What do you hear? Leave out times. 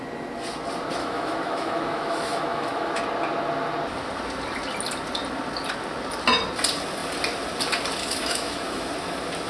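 Kitchen clinks and clicks over a steady hiss: a plastic ice cube tray twisted to free the cubes, and ice and dishes knocking against bowls. The sharp clicks are scattered.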